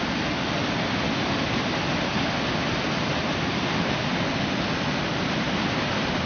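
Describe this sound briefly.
The American Falls at Niagara: a powerful, steady rush of falling water, even and unbroken throughout.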